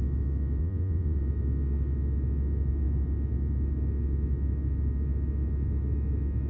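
Airbus A320-214's CFM56 turbofan engines at climb thrust, heard inside the cabin: a steady deep rumble with a constant hum of fixed tones above it.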